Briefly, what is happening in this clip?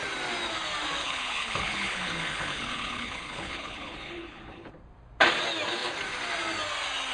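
A Porter-Cable biscuit joiner cutting biscuit slots in the edge of a hardwood tabletop.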